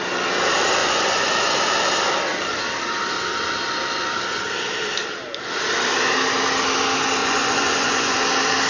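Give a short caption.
Hair dryer on cool air blowing wet acrylic paint outward, switched on at low fan.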